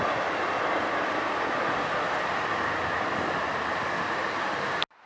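Wiener Linien tram pulling away from the stop and running past close by: a steady rolling rumble and hiss with a faint high whine. It cuts off abruptly about five seconds in.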